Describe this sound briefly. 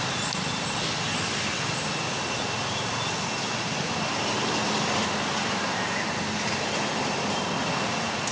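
Steady outdoor background noise.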